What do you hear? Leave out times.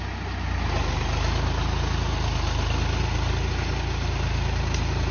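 Tractor diesel engine running steadily under load, driving a rotavator that churns through waterlogged mud.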